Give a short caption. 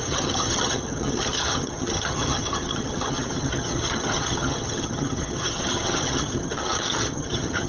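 Soft crinkling and rustling of deco mesh and ribbon being handled and pushed into a wreath, in scattered faint crackles over a steady background hiss.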